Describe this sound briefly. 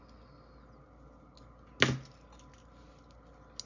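Small parts of a fidget toy being handled during assembly.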